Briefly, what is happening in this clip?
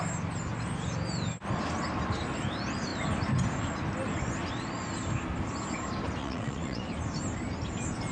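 Outdoor ambience with dogs playing.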